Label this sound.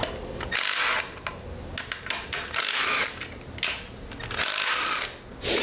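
power tool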